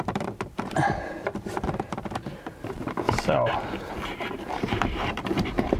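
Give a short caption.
A plastic trim panel tool prying at the edge of a BMW E28 instrument cluster, with irregular clicks, taps and scrapes of plastic as the cluster is worked loose from the dashboard.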